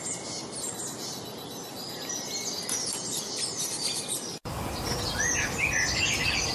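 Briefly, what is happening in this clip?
Small songbirds chirping and singing, many short, high notes overlapping.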